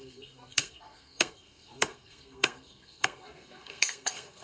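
Hammer blows on the end of a wooden knife handle standing on a wooden stump: a steady run of sharp, woody knocks, a little under two a second.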